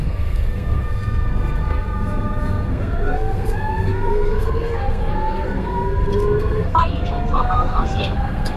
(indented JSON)
{
  "title": "South Xizang Road, Shanghai - Line 8 (Shanghai)",
  "date": "2013-11-28 13:14:00",
  "description": "from Laoximen Station to South Xizang Road Station, Binaural recording, Zoom H6+ Soundman OKM II",
  "latitude": "31.22",
  "longitude": "121.48",
  "altitude": "11",
  "timezone": "Asia/Shanghai"
}